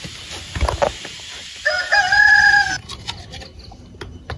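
A rooster crows once, about two seconds in, in a slightly rising call that cuts off abruptly after about a second. A few faint knocks come before it.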